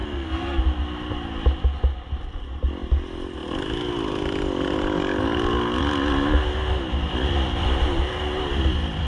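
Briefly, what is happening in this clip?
Dirt bike engine revving up and falling back over and over as the bike is ridden hard around a motocross track, with heavy wind rumble on the helmet-camera microphone.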